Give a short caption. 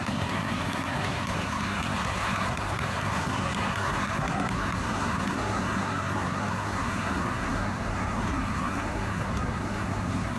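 Model railway train running along the layout's track: a steady rumble with many small clicks from the wheels.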